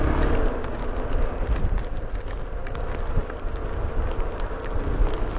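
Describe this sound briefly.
Hero Xpulse 200's single-cylinder engine running under way, mixed with heavy wind and rain noise on the rider's microphone.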